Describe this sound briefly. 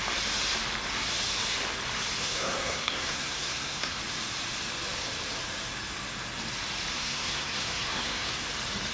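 A poori deep-frying in hot oil in a pan: a steady sizzle.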